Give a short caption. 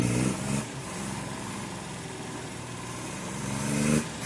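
Daihatsu Cuore's small three-cylinder petrol engine catching and running right after a head gasket replacement, revved up in several short blips between steadier running.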